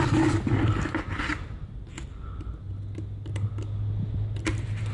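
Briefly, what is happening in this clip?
Steel margin trowel stirring a runny cement slurry in a plastic bucket.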